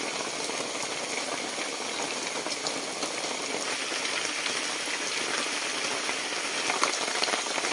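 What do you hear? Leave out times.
Heavy rain falling as a steady hiss of dense noise.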